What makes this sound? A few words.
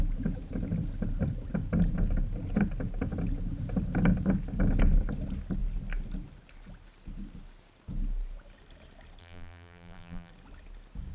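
footsteps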